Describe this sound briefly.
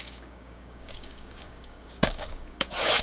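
Plastic wrap crinkling and tearing, with sharp clicks of handling, as a trading card box is picked up and opened.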